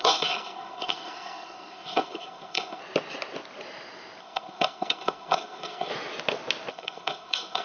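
Scattered light clicks and taps of a laser-cut plastic case being handled and set down on a table, at irregular intervals, with the loudest knock just after the start.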